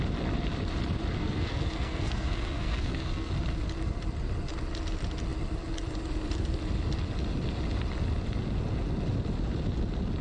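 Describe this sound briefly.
Steady wind rush on the microphone over the rumble of a gravel bike's 650b knobby tyres rolling on a dirt and gravel road at speed.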